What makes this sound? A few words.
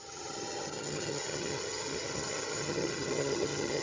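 background noise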